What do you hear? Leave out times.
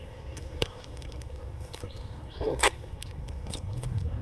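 Scattered sharp clicks and taps, about a dozen at irregular intervals, over a steady low background rumble.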